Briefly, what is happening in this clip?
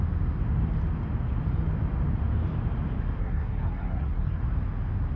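Steady outdoor noise: a continuous low rumble with an even hiss over it, with no distinct events.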